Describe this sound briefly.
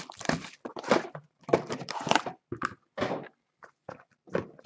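Shiny trading-card pack wrappers being torn open and crinkled by hands in nitrile gloves, with cards sliding against one another: a long run of irregular crackling rustles.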